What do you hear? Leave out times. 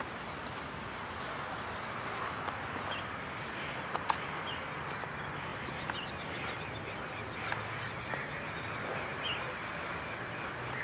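Insects trilling in one steady, continuous high-pitched note, with a few faint bird chirps here and there.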